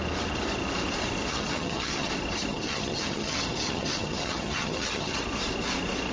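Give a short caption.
Soft bristles of a mop brush dabbing and swirling over a canvas while blending acrylic paint.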